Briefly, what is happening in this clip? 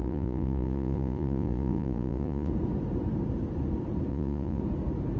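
Steady cabin noise of an Airbus A320 on approach, heard inside the cabin over the wing: a low rumble of airflow and its IAE V2500 engines, with a faint steady tone.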